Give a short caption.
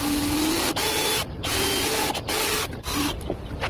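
Cordless drill-driver running in about ten short bursts.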